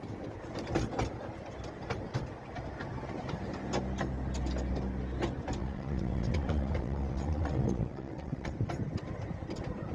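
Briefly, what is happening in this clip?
A 12¼-inch gauge miniature train running, heard from an open carriage: a steady rattle of wheels on track with many sharp clicks throughout.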